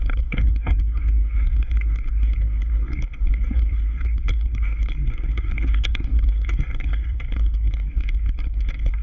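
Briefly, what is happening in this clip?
Mountain bike riding fast over rough dirt singletrack, picked up by an action camera: heavy wind rumble on the microphone with constant rattling and clicking from the bike as it bounces over the trail.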